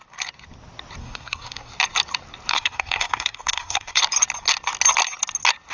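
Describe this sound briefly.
A dog's collar and the camera mounted on it jingling and rattling as the pit bull runs and moves.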